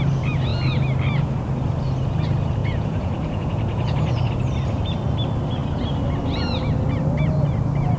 Camino de Hueso, Mercedes, Buenos Aires, Argentina - Del Campo a la Ruta 2
Recorriendo el Camino de Hueso, desde los límites rurales de Mercedes hasta la Ruta Nacional 5
17 June 2018, ~18:00